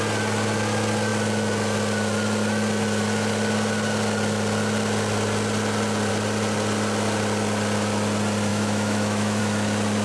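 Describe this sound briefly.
Dodge Ram mega mud truck's diesel engine running at steady high revs, a constant deep drone with a higher wavering whine above it.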